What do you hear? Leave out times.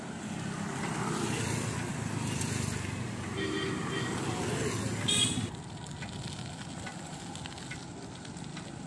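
Street ambience heard from a moving bicycle: a steady rush of wind on the microphone over road traffic noise.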